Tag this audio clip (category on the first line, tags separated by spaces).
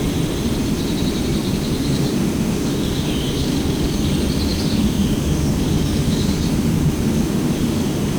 Soundscapes > Nature
Dendrophone soundscape natural-soundscape nature weather-data field-recording artistic-intervention sound-installation raspberry-pi data-to-sound modified-soundscape phenological-recording alice-holt-forest